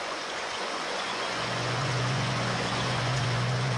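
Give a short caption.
Rushing water, a steady hiss of flowing river water that fades in and grows louder.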